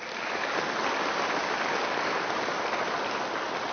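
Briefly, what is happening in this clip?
Audience applauding.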